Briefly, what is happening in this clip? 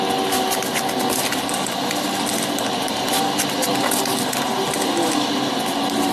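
Sheets of paper rustling and crackling as small folded strips of printer paper are handled and creased by hand, with many small crisp crackles throughout. A faint steady hum sits underneath.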